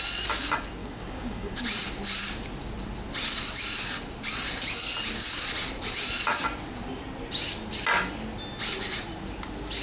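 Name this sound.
servo motor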